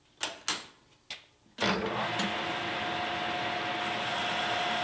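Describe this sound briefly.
A few sharp metal clanks as a chuck key works the lathe chuck.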